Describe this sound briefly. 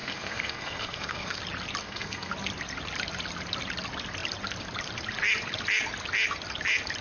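Mallard quacking over a steady trickle of water.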